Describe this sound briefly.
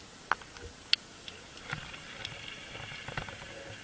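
Underwater ambience picked up by a camera mounted on a speargun.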